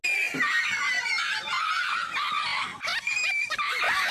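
A frightened dog yelping over and over in short high cries, mixed with people shrieking and screaming.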